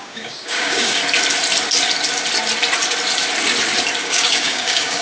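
Bathroom faucet turned on about a second in, water running steadily into a pedestal sink while hands are rinsed under the stream.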